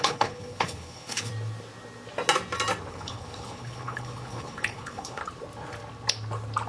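Wooden spoon stirring thick tomato stew in a metal pot, with scattered clicks and knocks of the spoon against the pot and wet sounds from the sauce.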